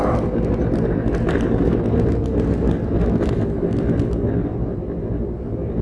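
KTM 1290 Super Adventure's V-twin engine running at a steady cruise, with wind rush on the microphone and a few scattered clicks; the level drops a little near the end.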